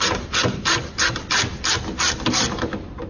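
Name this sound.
ratchet screwdriver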